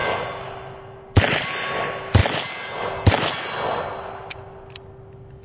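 Four shots from a Beretta M9 9mm pistol, the first just after the start and the last about three and a half seconds in. Each hits a steel gong target, which rings and fades over a second or more. A few light clicks follow near the end.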